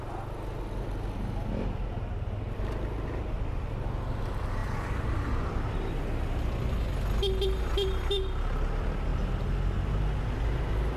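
A motorcycle riding through street traffic: a steady low engine rumble with road noise. About seven and a half seconds in, a horn gives three short toots in quick succession.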